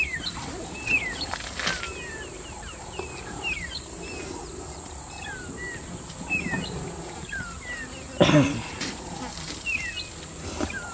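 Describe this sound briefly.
Bush ambience: a steady high insect drone, with many short falling bird whistles repeated throughout.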